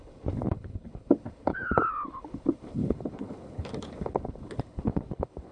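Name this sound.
fish landing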